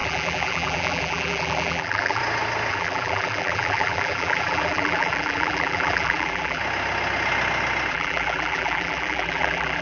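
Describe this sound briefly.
Mahindra 4025 tractor's diesel engine running steadily.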